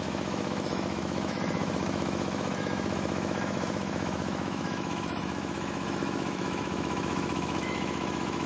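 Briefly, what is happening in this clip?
Oil palm frond chopper running under load, its small stationary engine driving the cutting rotor as fronds are fed in and shredded. Steady rapid low pulsing from the engine under a continuous dense chopping clatter.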